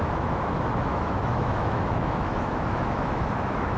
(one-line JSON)
{"title": "Montreal: Pullman street Tunnel - Pullman street Tunnel", "date": "2009-03-17 15:00:00", "description": "equipment used: Korg Mr 1000", "latitude": "45.47", "longitude": "-73.60", "altitude": "33", "timezone": "America/Montreal"}